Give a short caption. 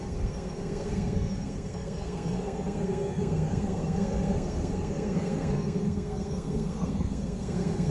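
Steady drone of running workshop machinery: an even hum with a few constant tones and a thin high whine, without rhythmic strikes.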